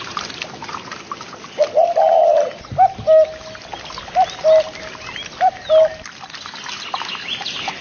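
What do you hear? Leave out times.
Short, high animal calls repeated in clusters over a steady trickle of running water; the calls are the loudest sounds.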